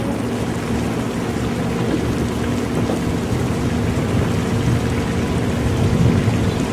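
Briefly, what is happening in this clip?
Wind buffeting the camcorder microphone as a steady rumbling hiss.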